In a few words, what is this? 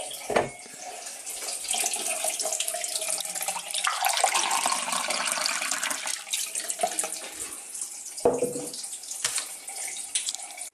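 water tap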